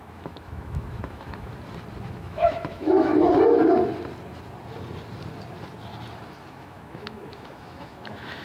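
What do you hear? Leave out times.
Intermittent animal calls in short, separate bursts.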